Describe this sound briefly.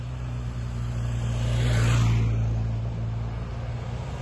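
Motorcycles riding one after another through a bend, their engines running steadily.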